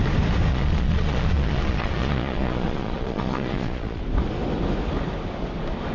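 Wind buffeting the microphone while moving along a groomed snow trail: a steady rushing noise, heaviest in the low end, with a few faint clicks about one and a half, three and four seconds in.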